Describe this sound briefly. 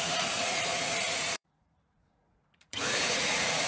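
XPOWER Airrow Pro A2 electric computer duster blower running, blasting air into a PC case's vents and fans: a loud, steady rush of air with a steady whine from its motor.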